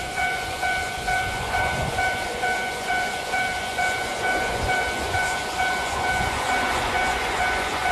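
Japanese level-crossing warning bell ringing steadily, about two strikes a second, over the low rumble of an approaching train hauled by an EF81 electric locomotive.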